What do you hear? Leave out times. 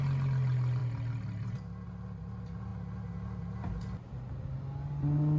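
Supercar engine accelerating hard at full throttle, its pitch climbing and dropping back at each of several quick upshifts.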